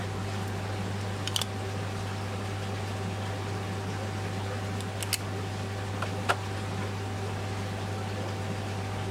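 A few light plastic clicks as coral frags and their tiles are pressed into small plastic frag containers: two close together about one and a half seconds in, two more about five seconds in, and a single one a second later. A steady low hum runs underneath.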